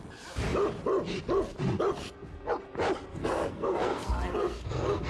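A large dog barking aggressively, a quick run of short barks at about three a second that starts about half a second in.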